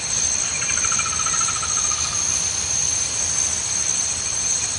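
Steady, high-pitched chirring of insects, made of several unbroken tones, one of them a fast, fine pulsing. About a second in, a fainter, lower trill falls slowly in pitch over about a second and a half.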